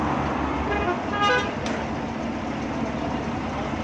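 A vehicle horn toots once, briefly, about one and a half seconds in. Underneath is a steady engine hum and road noise.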